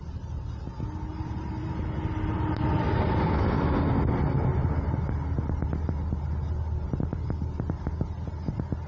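A diesel semi-truck pulling an end-dump trailer passes close by. Its engine and tyre noise swells to a peak about three and a half seconds in, then fades as it moves off. A string of sharp crackles follows in the second half.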